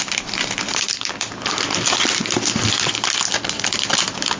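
Thin plastic pouch crinkling and crackling in irregular bursts as it is handled and pulled open by hand.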